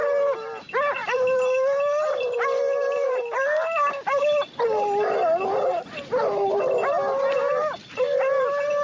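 A pack of Porcelaine scent hounds giving tongue on a wild boar's scent trail: long, drawn-out baying notes, one after another, with several dogs overlapping.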